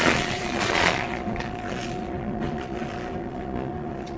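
Plastic packaging around a set of bed sheets crinkling as it is handled and opened, loudest in the first second and then quieter, over a faint steady hum.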